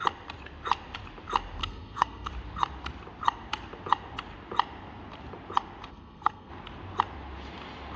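Hand-held pistol-grip vacuum pump being squeezed over and over, a sharp click with a short squeak on each stroke, about one and a half strokes a second. It is pulling vacuum on an oil cooler's water passages to test for an internal leak between the oil and water sides.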